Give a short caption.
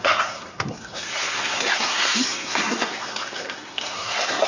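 Water splashing and running off a metal bucket as sewer water is bailed out of a drain hole.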